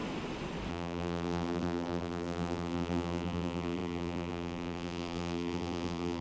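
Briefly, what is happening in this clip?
Sea surf washing steadily onto the beach, swelling and easing in slow waves, with wind on the microphone.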